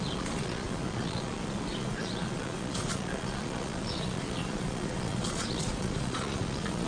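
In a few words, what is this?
cheese grater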